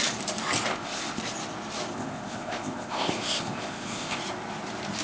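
Dogs' paws and claws scuffling and scratching on a hard floor as the bulldogs move about, with irregular light clicks and rustles.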